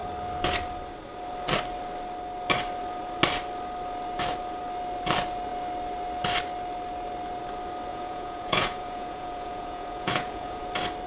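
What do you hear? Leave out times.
Electric arc welding on a bicycle frame.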